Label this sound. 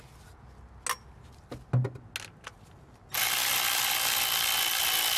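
electric ratchet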